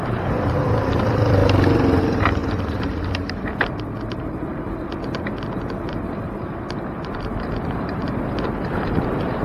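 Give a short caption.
City street traffic and road noise heard from a moving bicycle.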